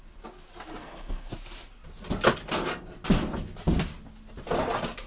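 Thumps, knocks and clatter of objects being moved about while someone rummages low down and lifts out an old electric fan's motor. There is a soft rustle about half a second in, and the loudest knocks come around the middle.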